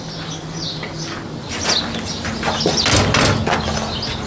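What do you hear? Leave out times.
Birds chirping steadily, with a few sharp knocks.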